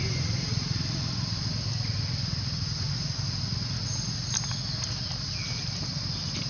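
A steady high-pitched insect drone over a low steady rumble, with light rustling and soft clicks of dry leaves as a macaque walks on them; one sharper click comes about halfway through.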